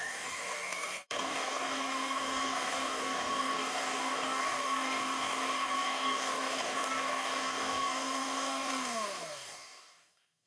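Electric hand mixer beating a chilled ice cream mix in a glass bowl, the second beating after two hours in the fridge. The motor whines up to speed, breaks off briefly just after a second in, runs steadily, then winds down with falling pitch near the end.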